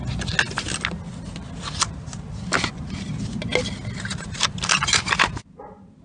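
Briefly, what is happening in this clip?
Clicks, taps and clatters of a plastic cassette tape and its clear plastic case being handled.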